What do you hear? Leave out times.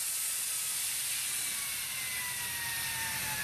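Compressed-air-driven rotary chimney de-tarring head with carbide-tipped cables spinning.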